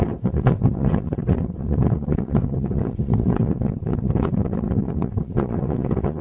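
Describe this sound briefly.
Wind buffeting the camera's microphone: a gusty, rumbling roar with frequent crackling pops.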